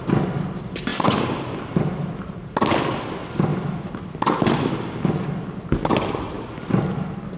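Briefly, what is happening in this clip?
Tennis ball struck by a racket and bouncing on an indoor hard court during a practice rally.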